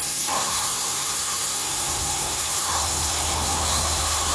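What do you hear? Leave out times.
A UDM-2216 three-axis CNC machining center milling a steel mold component: the cutter makes steady, changing tones against the hiss of coolant or air spray.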